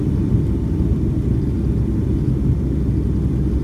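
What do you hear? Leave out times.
Boeing 757 airliner cabin noise in flight: a steady low rumble of jet engines and airflow, heard from inside the cabin.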